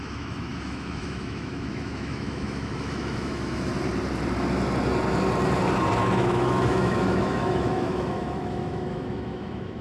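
Fendt 1000-series tractor pulling a grain cart drives past: engine and running gear grow louder to a peak about six seconds in, then fade as it moves away, dropping slightly in pitch as it goes by.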